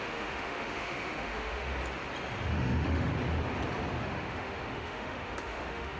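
Badminton rally: a few sharp racket strikes on a shuttlecock, mostly near the end, over a loud steady rushing noise, with a low rumble swelling about two and a half seconds in.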